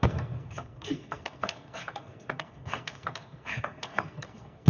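Table tennis rally: the ball clicking sharply off the rackets and the table in quick alternation, several strikes a second, with a heavier thump near the end.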